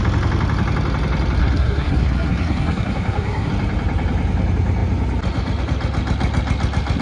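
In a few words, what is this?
tractor engine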